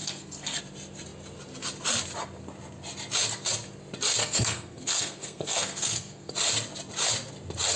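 A peeled raw green mango being rubbed across a round stainless-steel grater that sits in a steel bowl. The rasping is faint at first, then from about one and a half seconds in comes as a stroke roughly every two-thirds of a second.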